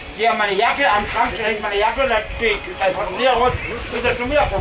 berlin, werbellinstraße: flohmarkt - the city, the country & me: flea market
an old man sits on a chair of a vender and explains him that all members of his family are thieves
the city, the country & me: august 22, 2010